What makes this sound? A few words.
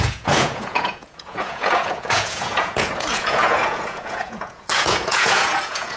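sheep bell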